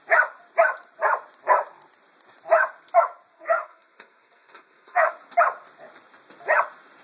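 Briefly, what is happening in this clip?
English springer spaniel barking at raccoons caught in live traps: sharp barks in quick clusters of two to four.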